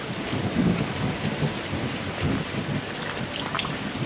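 Steady rain falling, an even hiss with some irregular low rumble underneath.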